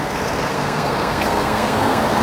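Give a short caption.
Road traffic passing: steady tyre noise that grows gradually louder, with a low engine hum underneath.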